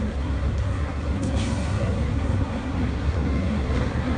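Heavy diesel fire engines idling with a steady low rumble, joined about a second in by a steady hum. A brief hiss comes near the end.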